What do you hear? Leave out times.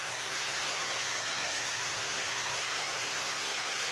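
Mountain stream rushing steadily over rocks.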